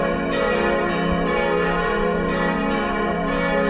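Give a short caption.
Church bells ringing in a continuous peal, the strikes of several bells overlapping in a steady succession.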